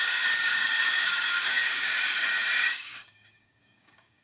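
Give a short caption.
Makita cordless metal-cutting circular saws with cold-cut blades cutting through a thin steel strip, in two cuts.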